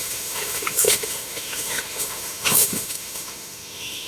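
A few brief rustles and knocks, the loudest just before the three-second mark, with a faint high insect buzz coming in near the end.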